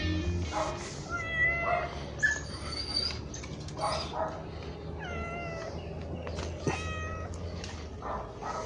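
Domestic cat meowing repeatedly: about six short meows, each under a second long.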